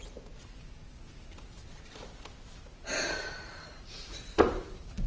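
A quiet pause in a stage play: a brief soft noise about three seconds in, then a single sharp knock about four and a half seconds in, followed by a few low bumps, from the actors moving about on stage.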